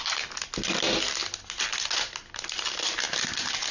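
Plastic candy-packet wrapper crinkling and crackling as it is handled and opened, loudest about a second in.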